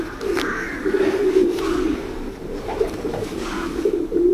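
Racing pigeons cooing, an unbroken run of low cooing phrases.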